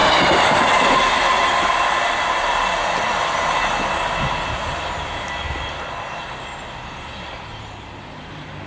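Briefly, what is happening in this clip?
Passenger train passing close by at speed.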